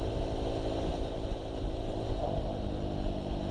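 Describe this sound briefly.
Motorcycle engine pulling through the gears under way.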